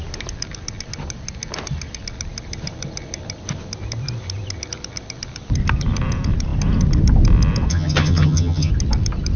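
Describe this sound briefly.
Johnson Century spincast reel being cranked on retrieves, its gears giving long runs of fine, rapid clicks.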